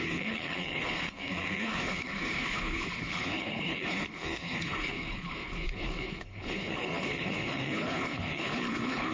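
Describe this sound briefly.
Motocross bike engine running hard at high revs, heard close up from a camera on the bike, with other dirt bikes racing alongside.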